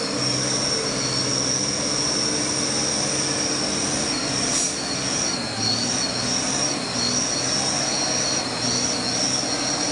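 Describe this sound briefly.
Diesel engine of a heavily loaded Mitsubishi Fuso 6x4 truck running hard as it pulls slowly through mud.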